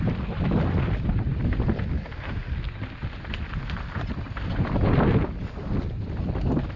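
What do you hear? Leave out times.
Wind buffeting a helmet-mounted action camera's microphone over the rumble and rattle of a mountain bike rolling down a rough dirt singletrack, with many small clicks and knocks from the bike and trail.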